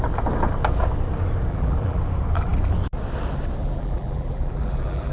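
Steady low outdoor rumble, with faint rustles and small clicks as riding gloves are pulled off. The sound breaks off for an instant about two and a half seconds in.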